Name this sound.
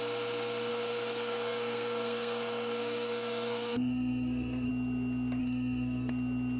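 lathe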